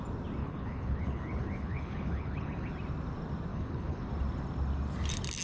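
Steady low rumble of wind buffeting the microphone. About a second in, a small bird calls, a run of short rising chirps that come faster and faster. Near the end a brief rush of noise.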